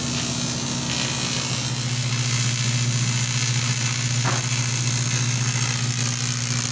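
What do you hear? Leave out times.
Electric welding arc on an aluminium tube.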